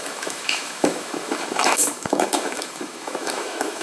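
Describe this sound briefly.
Hands handling a black leather Louis Vuitton Capucines BB handbag and its shoulder strap: irregular light clicks and taps of the metal hardware and clasp, with leather rustling and a few sharper knocks.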